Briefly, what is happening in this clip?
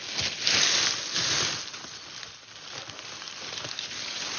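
Footsteps and brushing through dry leaf litter and ferns, a crackling rustle of crunching leaves and swishing fronds.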